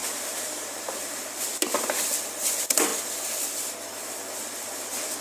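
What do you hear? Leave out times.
A butcher's knife working a raw beef topside on a cutting board.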